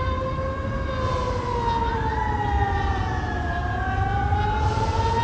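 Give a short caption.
Several emergency-vehicle sirens sounding faintly together, their slow wails rising and falling and crossing one another, over a low rumble.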